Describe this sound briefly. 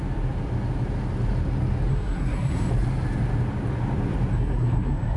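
Car driving on a road, recorded by a dashcam.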